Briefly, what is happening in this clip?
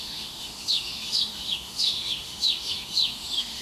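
Birds chirping without pause.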